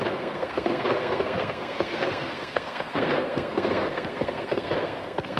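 Fireworks crackling densely, with scattered louder pops.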